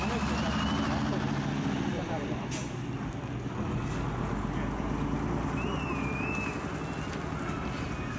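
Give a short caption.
Large coach buses' diesel engines running as the buses pull out one after another.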